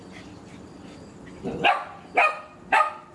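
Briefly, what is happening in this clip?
Shih Tzus barking in play.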